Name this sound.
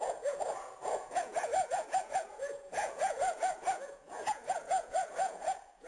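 dog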